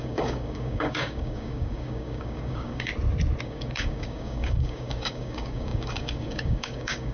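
Scattered light plastic clicks and taps as a battery and battery cover are fitted into an LG AX4270 flip phone and the phone is handled, with a short rustle near the end.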